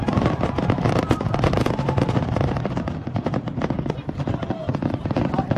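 Fireworks display: a dense, continuous run of sharp bangs and crackles, with a crowd's voices underneath.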